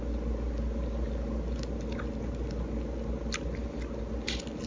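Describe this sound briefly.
Pomelo segments being chewed and eaten close to the microphone.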